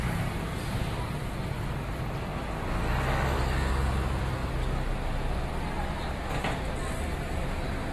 Xinshi St., Taipei City - soundwalk
Traffic Noise, The night bazaar, Binaural recordings, Sony PCM D50 + Soundman OKM II